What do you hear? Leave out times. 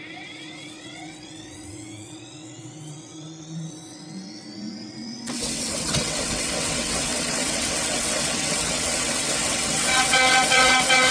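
CNC router spindle on a home-built PrintNC spinning up with a rising whine.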